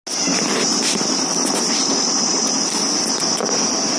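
Steady high-pitched cricket trill, with a few faint clicks and knocks.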